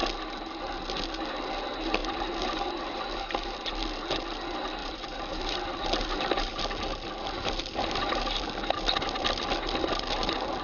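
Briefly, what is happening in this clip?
Mountain bike clattering down a rough, rutted dirt trail, picked up by a camera fixed to the bike: a dense, continuous rattle of knocks from the frame and camera mount shaken by the terrain.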